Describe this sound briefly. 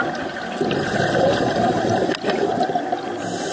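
Scuba breathing through a regulator underwater.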